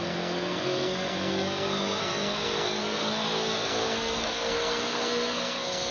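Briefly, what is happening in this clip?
BMW F10 M5's twin-turbo V8 on a full-load power run on a chassis dyno.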